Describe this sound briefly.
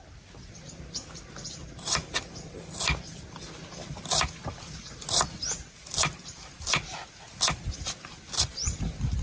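A knife chopping red onion on a thick wooden chopping board.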